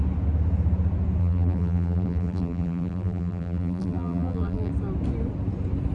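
A steady low mechanical hum, like a vehicle engine running, over outdoor street ambience. A few light clicks come in the middle of it, and faint wavering voices or chirps are heard near the end.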